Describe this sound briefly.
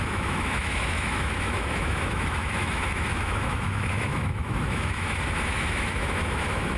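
Freefall wind rushing over a helmet-mounted camera's microphone: a loud, steady roar.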